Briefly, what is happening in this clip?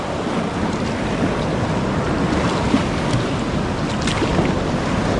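Water splashing and lapping along a sea kayak's hull as it is paddled, with wind buffeting the microphone.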